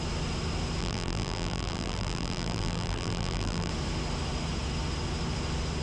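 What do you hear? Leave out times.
Helicopter in flight: a steady, loud drone of engine and rotors, a low hum with a thin high whine above it.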